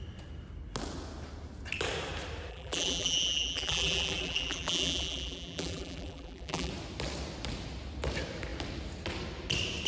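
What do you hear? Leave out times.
A footbag being kicked over and over: quick, irregular soft taps of the bag off the shoes and footsteps, mixed with short high squeaks of sneakers on the court floor.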